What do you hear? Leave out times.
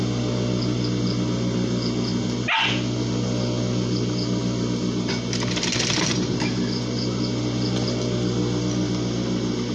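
Steady electric hum of an industrial sewing machine's motor running while the needle is not stitching.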